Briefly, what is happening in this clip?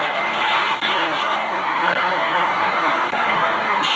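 Antique Frick sawmill running: a constant loud mechanical din of the mill's power unit and drive, with steady tones. Its character shifts abruptly a few times.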